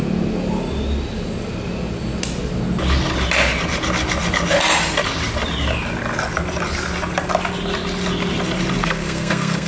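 Metal balloon whisk beating thick caramel cake batter in a plastic bowl: quick, uneven scraping and slapping strokes that start about two seconds in, as the leavening is mixed through.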